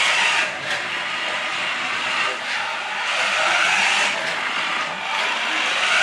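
Toy RC Porsche 918 Spyder's small electric motor and gears whirring as it drives over a hardwood floor, with its tyres on the boards. The whir swells and eases off several times as the throttle is worked.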